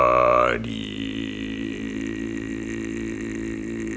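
Man singing unaccompanied: a held note with vibrato breaks off about a second in, and a long, low, steady note follows in his voice.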